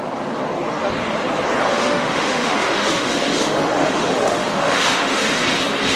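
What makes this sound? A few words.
turboprop aircraft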